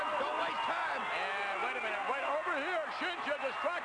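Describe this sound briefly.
Men's voices talking throughout over arena crowd noise, with a thud of a body landing on the wrestling ring mat.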